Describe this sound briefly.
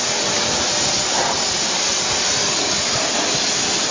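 Pressure washer spraying a steady jet of water onto a muddy car, a continuous hiss with the water spattering off the bodywork.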